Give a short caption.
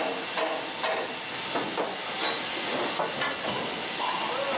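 Steady hiss of site noise with scattered short metallic knocks and clinks from aluminium formwork props and panels being handled.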